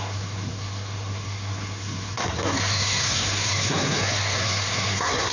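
Chopped onions sizzling in hot oil in a frying pan. About two and a half seconds in, raw chicken pieces go into the pan and the sizzling grows louder, with a few knocks of the pieces and spoon against the pan.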